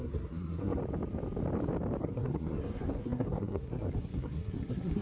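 Wind buffeting the phone's microphone: a loud, steady rumble.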